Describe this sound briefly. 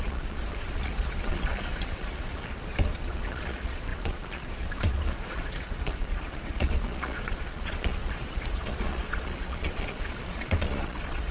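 Kayak paddle strokes in calm water.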